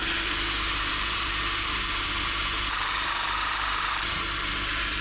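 Cylinder boring bar's motor running, spinning its diamond dressing wheel with a steady hum. From about three seconds in, a louder grinding hiss lasts just over a second as the boring cutter's blunted blade is touched across the wheel to redress one of its angles.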